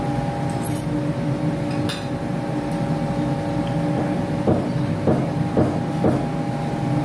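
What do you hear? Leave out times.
Steady mechanical hum holding several constant tones, with forks and spoons clinking and scraping on ceramic plates.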